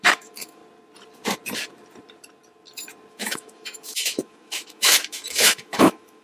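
Irregular metal clicks and clunks from hands working the spot welder and its newly lengthened lever handle. They are sparse at first and come faster and louder over the last few seconds.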